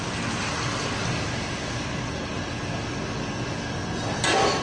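Steady low background rumble of a commercial kitchen, with one short metallic clatter about four and a half seconds in as a steel sieve knocks against the steel pan and bowl while a sauce is strained.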